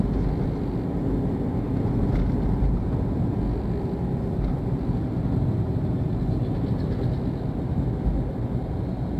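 Car driving slowly on a town street, heard from inside the cabin: a steady low rumble of engine and tyre noise.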